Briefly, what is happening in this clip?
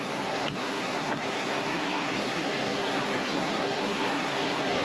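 Mountain stream rushing and cascading over boulders: a steady, loud rush of white water.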